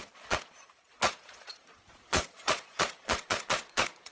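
Saiga 12 semi-automatic 12-gauge shotgun fired in quick succession, about eleven shots: two shots, a pause of about a second, then a quickening string of rapid fire.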